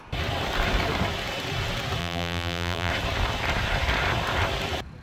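Ka-52 attack helicopter's twin turboshaft engines and rotor running, a loud steady rumble and rushing noise heard at the open cockpit. It cuts in abruptly about a third of a second in and stops abruptly about five seconds in.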